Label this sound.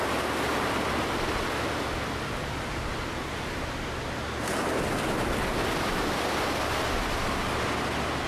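ocean waves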